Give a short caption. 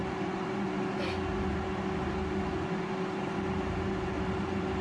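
Moulinex air fryer running empty while it preheats: a steady fan hum with a constant low tone, and a few light clicks over it.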